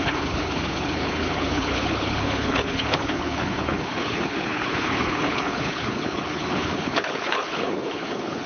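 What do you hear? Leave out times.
Mahindra Earthmaster SX backhoe loader's diesel engine running steadily under load as its backhoe arm digs, with a few sharp knocks along the way.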